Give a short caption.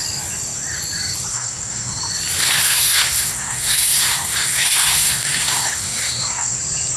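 Footsteps and the rustle of plants brushed in passing, over a steady high insect drone.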